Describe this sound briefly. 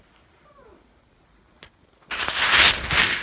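Kitten mewing over and over.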